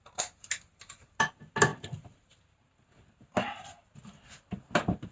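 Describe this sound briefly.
Socket wrench and extension bar clicking and clinking against the bolts of a brake disc hub held in a vise: irregular sharp metal clicks.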